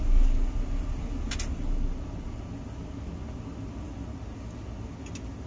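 The Isuzu four-cylinder diesel of a Sany mini excavator being switched off: it runs for about two seconds, then dies away, leaving only a quieter low hum. Two short clicks are heard, one around the shutdown and one near the end.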